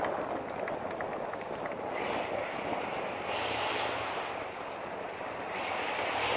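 Off-road trial truck's engine revving in three surges over a steady rushing rumble as it works across a steep gravel slope.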